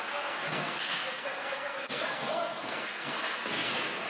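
Ice hockey play in a rink: a few sharp knocks and thuds of puck, sticks and players against the boards, the loudest near the end, over an undercurrent of voices.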